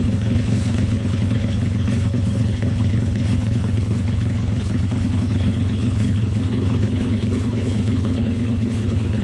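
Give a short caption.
Honda GL motorcycle's single-cylinder four-stroke engine running steadily through a newly fitted aftermarket exhaust, with no revving. It is run to check the exhaust for leaks, and it is found not to be leaking.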